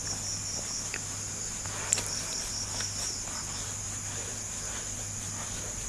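Steady high-pitched chirring of insects, with a low steady hum beneath. Faint small clicks and rustles come from copper coil wires being handled on a ceiling fan stator, one a little more distinct about two seconds in.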